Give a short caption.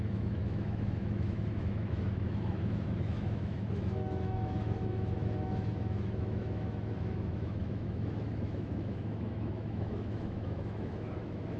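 Freight cars of a mixed freight train, tank cars and covered hoppers, rolling past on steel wheels with a steady rumble on the rails.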